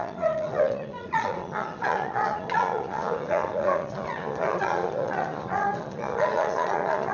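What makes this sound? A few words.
dogs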